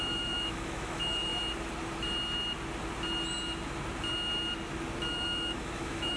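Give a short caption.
Reversing alarm of a single-drum soil compactor roller beeping at an even pace over the steady drone of its diesel engine.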